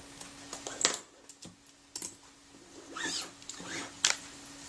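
Handling noise of a Kodak Retina IIIc camera body being picked up and turned over: a few sharp clicks and knocks, with a brief wavering squeak about three seconds in.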